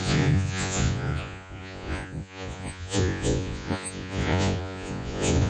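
Scattered light thuds and scuffs of two people grappling on a carpeted floor: feet shuffling and bodies bumping, with a few sharper knocks.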